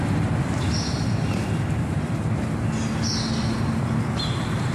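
Steady outdoor background noise with four short, high bird chirps spread through it.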